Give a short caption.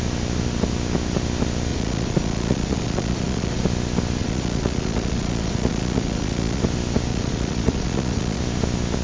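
Steady electrical hum with tape hiss and faint frequent clicks, no game sound: the noise floor of an old videotape transfer.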